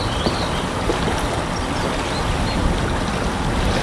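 Steady lakeside wind ambience with water lapping, and wind rumbling low on the microphone. A few faint bird chirps sound in the first second.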